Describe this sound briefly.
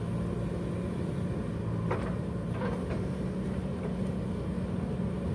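JCB 3DX backhoe loader's diesel engine running steadily under working load while the backhoe digs, with a few sharp knocks.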